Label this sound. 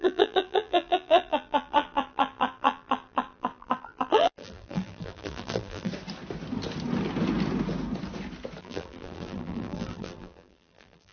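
exercise wheel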